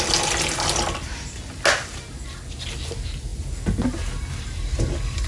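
Kitchen tap water running, stopping about a second in; then a single sharp clack, followed by a few faint knocks from handling.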